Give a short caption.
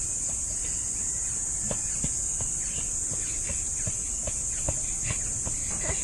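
Insects give a steady high-pitched drone throughout.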